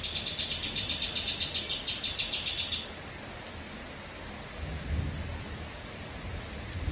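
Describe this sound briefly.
A kapas tembak songbird singing rapid chattering trills.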